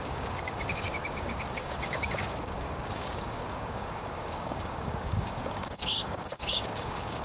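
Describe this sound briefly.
Small songbirds calling.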